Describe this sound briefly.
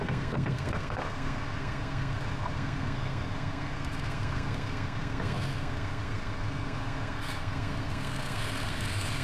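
An engine idles steadily throughout. Over it come short bursts of corn seed rattling and pouring out of a planter's plastic seed hoppers.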